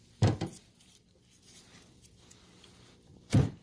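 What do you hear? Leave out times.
Heavy knocks of a cast-iron Ford E7 cylinder head being moved and turned over on a wooden workbench.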